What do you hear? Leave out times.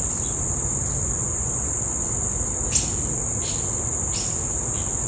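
Crickets trilling in a steady, unbroken, high-pitched chorus.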